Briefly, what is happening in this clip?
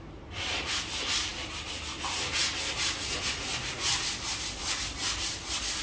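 Sanding block rubbed by hand in quick back-and-forth strokes over a dried plaster patch on drywall, smoothing it and blending its edges into the wall.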